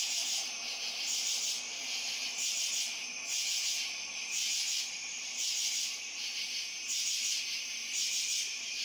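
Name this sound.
turntable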